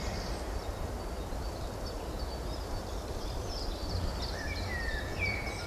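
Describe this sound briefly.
Forest birdsong.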